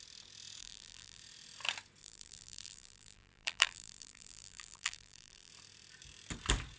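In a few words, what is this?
model tractor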